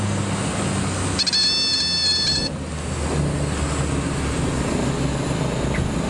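Cabin noise of a Columbia 350 light aircraft on landing: its six-cylinder Continental IO-550 engine and propeller droning low and steady with wind noise. About a second in, a high steady warning tone sounds for about a second, typical of the stall warning horn in the flare just before touchdown.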